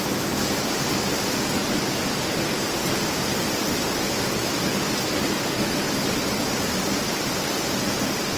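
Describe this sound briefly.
Heavy rain falling steadily, an even hiss of rain on wet pavement and parked cars.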